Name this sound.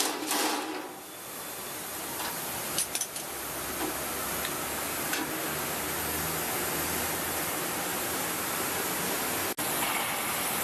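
impact wrench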